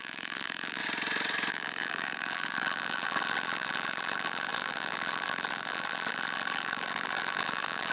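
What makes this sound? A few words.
engine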